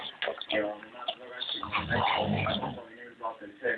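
American Staffordshire terrier eating, with wet lip-smacking and chewing clicks, and one louder voiced sound about two seconds in.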